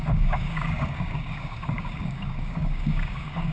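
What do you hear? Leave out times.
Water rushing and slapping against the hull of a Hobie Adventure sailing kayak as it runs through choppy water in a strong breeze, with steady wind rumble on the microphone.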